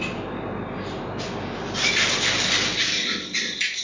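Boston cocktail shaker, a metal tin capped with a glass, being shaken hard; its contents rattle rapidly against the sides, starting about two seconds in.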